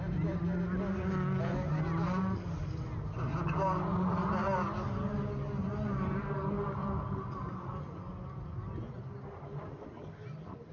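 Autograss racing cars' engines revving and changing pitch as the cars accelerate past on the dirt track. The sound fades over the last few seconds as they move away, with voices over it.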